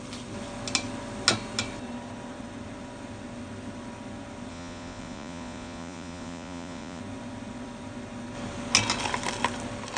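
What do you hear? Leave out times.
Steady machine hum in a kitchen, with utensils clicking and clattering against a cooking pan.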